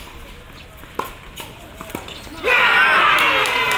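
A tennis racket strikes the ball on a serve, followed by a few more ball hits and bounces over the next two seconds. From a little under three seconds in, loud shouting voices take over.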